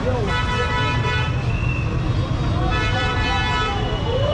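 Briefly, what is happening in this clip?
Ambulance siren wailing in a busy street.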